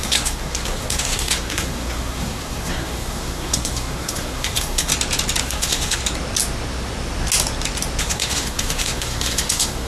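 Typing on a computer keyboard, entering login details: irregular runs of quick keystrokes with short pauses between them, and one sharper single click about seven and a half seconds in.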